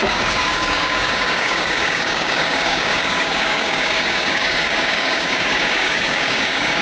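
Band sawmill running steadily with no log in the cut, a constant machine drone with a faint steady whine.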